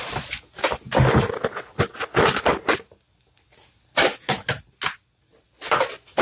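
Stiff clear plastic packaging crinkling and clicking in irregular bursts as it is handled, with short pauses between.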